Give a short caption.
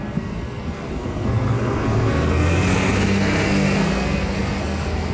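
Street traffic noise with a steady low rumble and wind buffeting the microphone.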